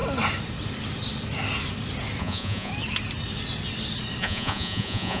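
Outdoor ambience: a steady low rumble with a few faint bird chirps, and light clicks as a brake rotor and wheel bearing are handled onto the spindle.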